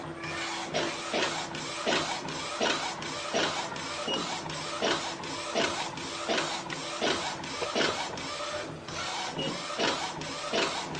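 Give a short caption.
WayPrinter A4 inkjet flatbed printer printing: the print-head carriage shuttles back and forth over a steady hum.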